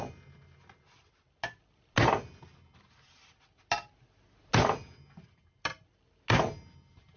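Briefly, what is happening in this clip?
Blocking hammer striking a sheet-steel panel on firm foam rubber matting.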